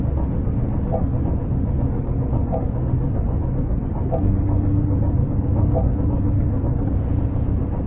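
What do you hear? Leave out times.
Steady low rumble.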